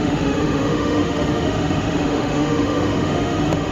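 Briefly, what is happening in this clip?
Rooftop HVAC equipment running with a steady, even drone and a constant hum.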